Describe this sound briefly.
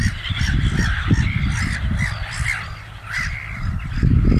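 A large flock of gulls calling continuously, many short overlapping cries at once, as they feed along a fresh plough furrow.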